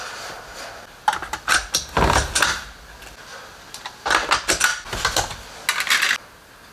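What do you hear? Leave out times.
Plastic kitchen clatter while a shake is put together: airtight storage-container lids clicking open and shut, a powder scoop tapping the blender cup, and tubs set down on the wooden bench. It comes in several short bursts of clicks.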